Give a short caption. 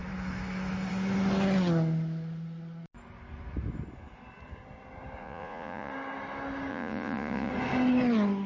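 Rally cars passing one after another at speed. Each car's engine grows louder as it nears and its note drops in pitch as it goes by. The sound cuts off suddenly several times between passes.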